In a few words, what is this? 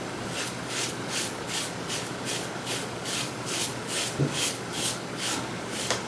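safety razor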